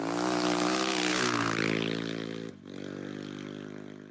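Motorcycle engine sound as an outro sting, swelling to its loudest about a second in, dropping off sharply near three seconds, then running on more softly and fading out at the end.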